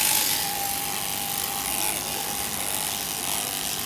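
Electric sheep-shearing handpiece running with a steady high hum and rattle as it clips fleece from a sheep.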